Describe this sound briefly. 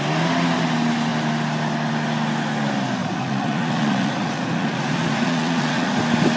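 1994 GMC Topkick's 7.0-litre fuel-injected gas V8 running while it drives the aerial lift boom's hydraulics, its pitch dipping and recovering again and again.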